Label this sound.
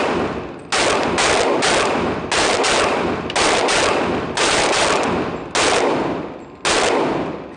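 pistol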